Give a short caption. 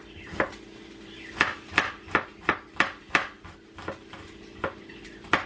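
Kitchen knife chopping garlic cloves on a wooden cutting board.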